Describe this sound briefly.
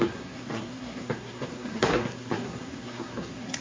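Scattered light clicks and taps, about eight of them at irregular intervals, from small objects being handled while a marker is put together, over a faint steady hum.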